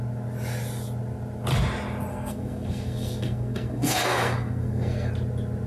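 A person doing sit-ups on a wooden floor: a single sharp thump about one and a half seconds in, then a loud breathy exhale about three and a half seconds in, over a steady low hum.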